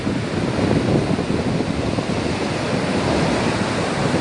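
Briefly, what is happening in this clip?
Sea surf breaking close by and foam washing up the sand at the water's edge, a steady rushing of water.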